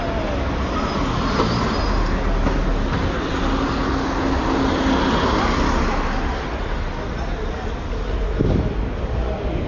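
City street traffic noise, with a taxi car driving past close by around the middle, over the voices of people nearby.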